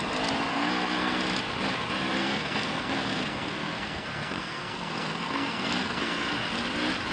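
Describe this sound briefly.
Enduro dirt bike engine heard from on board, its revs rising and falling over and over as it rides, over a steady rush of wind and trail noise.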